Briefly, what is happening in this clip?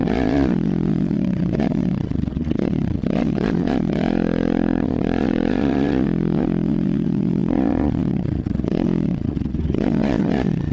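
Yamaha Raptor 700 sport quad's single-cylinder engine revving, its pitch rising and falling over and over with the throttle as it rides a dirt trail.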